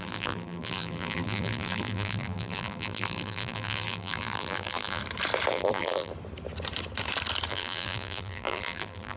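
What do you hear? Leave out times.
Hands opening and handling a small cardboard toy-car box and its packaging: irregular crinkling, crushing and tearing, with occasional knocks.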